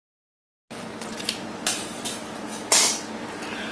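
Scissors snipping paper: after dead silence for about the first second, a few short sharp snips, the loudest about three seconds in.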